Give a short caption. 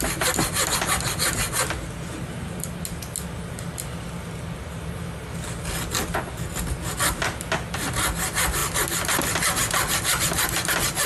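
Coping saw cutting through a wooden dowel with quick back-and-forth scraping strokes.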